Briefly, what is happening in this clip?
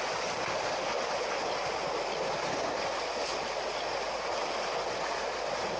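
Water sloshing and splashing as elephants wallow in a shallow, muddy waterhole: a steady rushing noise with scattered small splashes.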